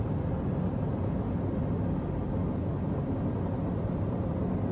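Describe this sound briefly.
Gantry-mounted air dryers of a WashWorld Razor Edge touchless car wash running, a loud steady rush of blown air over a low hum, heard from inside the car.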